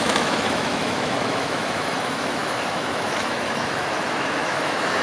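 Cruiser motorcycles riding past, a steady blend of engine and road noise that swells slightly near the end.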